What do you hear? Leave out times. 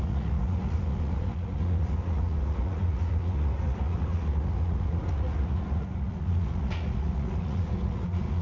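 Steady low mechanical hum, like a running motor or blower, with no change in level.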